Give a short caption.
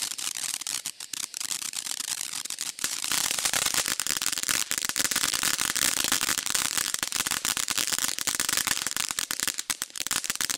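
Imperial Dragon Monarch Butterfly 1.4G fountain firework burning, spraying sparks with a dense hiss and crackle.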